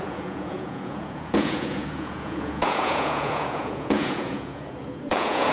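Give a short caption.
Mad Ox OX5415 Two Minute Pro Ox Show in a Box, a 500 g consumer firework cake, firing a string of aerial shots.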